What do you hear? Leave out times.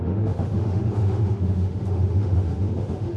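London Underground 1972 stock Tube train in motion.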